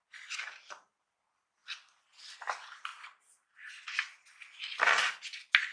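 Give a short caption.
Paper rustling in short bursts as gloved hands turn the pages of a printed laptop user guide and close it, with a few sharp clicks.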